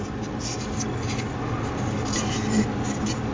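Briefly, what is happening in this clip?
Hands handling and turning a die-cast starship model close to the microphone.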